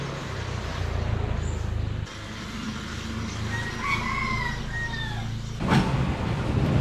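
A rooster crows once, a single long call that falls in pitch at the end, over a low steady rumble.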